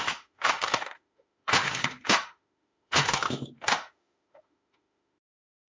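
Plastic toy truck and die-cast toy cars handled by hand, a series of about six short, loud rustling and clattering noises of plastic against plastic and cloth, followed by a faint click.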